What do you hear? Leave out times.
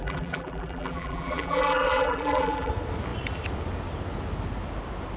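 WDP-4 (EMD GT46PAC) diesel locomotive approaching.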